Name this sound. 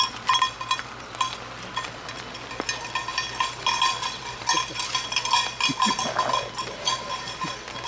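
bell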